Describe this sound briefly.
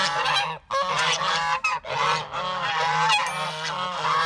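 A flock of white domestic geese honking at close range, many calls overlapping with hardly a break, as the birds crowd around their keeper and call at him.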